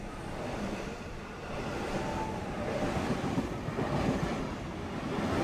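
Train running along the track: a steady rumble of wheels on rails.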